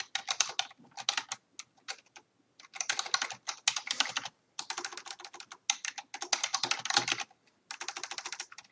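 Computer keyboard being typed on fast, in bursts of rapid keystrokes separated by short pauses.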